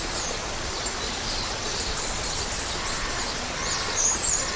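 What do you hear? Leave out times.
Creek water running steadily, with small birds chirping and twittering throughout.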